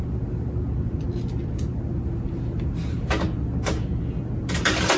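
Small parts being handled: a few light clicks and a crinkling rustle of plastic bags of mounting screws, loudest near the end, over a steady low hum.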